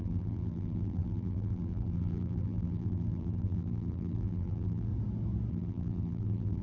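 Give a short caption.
Boeing 777-300ER's GE90 jet engines and airframe heard from inside the cabin: a steady, loud low rumble with an even hum underneath.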